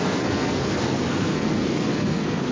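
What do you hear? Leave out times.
Steady rushing noise of wind and surf, with wind buffeting the microphone; it swells and eases slightly but never breaks.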